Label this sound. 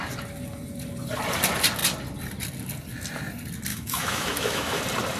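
pouring water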